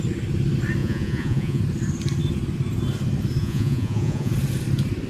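A steady, low engine rumble with a few faint, high chirps.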